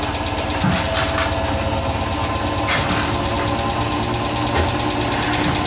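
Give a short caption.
Hotpoint WMFUG 942 9 kg washing machine's drum motor turning and gradually speeding up, a whine that rises slowly in pitch. Scattered clicks and knocks sound over it.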